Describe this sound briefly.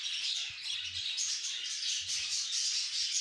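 Budgerigars calling: near-continuous raspy chirping and squawking, made of rapid short notes, with a few brief dips.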